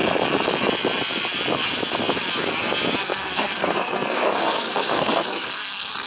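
Radio-controlled twin-hull race boat running at high speed, its motor giving a steady high-pitched whine.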